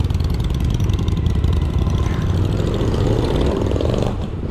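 Suzuki V-Strom 1050XT's V-twin engine running as the motorcycle pulls away and rides through town traffic, the engine note rising about three seconds in.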